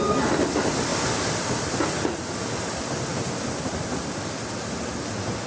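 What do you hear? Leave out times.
Automatic train washer spraying water over a Keikyu electric train as it creeps through, a steady rushing hiss.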